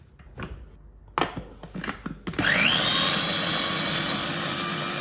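A few handling knocks, then a small electric food chopper's motor starts about halfway in, spinning up with a rising whine and running steadily as it blends roasted tomatoes and garlic.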